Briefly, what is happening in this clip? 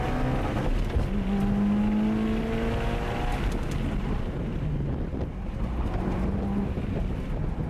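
Mitsubishi Lancer Evolution's turbocharged four-cylinder engine heard from inside the cabin during a hard autocross run.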